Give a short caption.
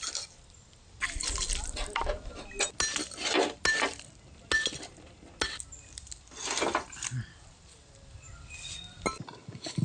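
Cleavers chopping fried goat meat and bone on a wooden log chopping block.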